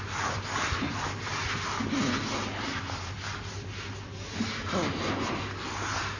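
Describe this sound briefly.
Whiteboard eraser rubbing across a whiteboard, wiping it clean in repeated quick back-and-forth strokes that make a continuous scrubbing hiss.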